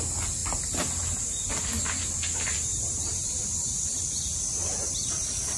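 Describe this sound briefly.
A steady high-pitched buzz over a low hum.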